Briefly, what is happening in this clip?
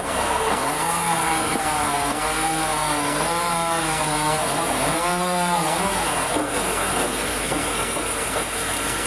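Vertical band saw mill cutting through a large meranti log.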